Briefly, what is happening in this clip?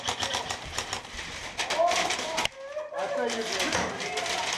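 Paintball markers firing rapidly.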